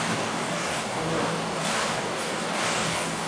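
Steady rushing noise with a low hum underneath.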